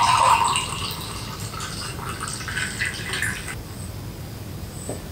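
Sikhye (sweet rice drink) poured from a bottle into a glass mug, a stream of liquid splashing as the mug fills. It fades and stops about three and a half seconds in.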